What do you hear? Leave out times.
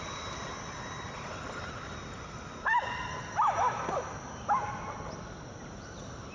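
Radio-controlled monster truck's motor whining, its pitch rising and falling as it speeds across the grass.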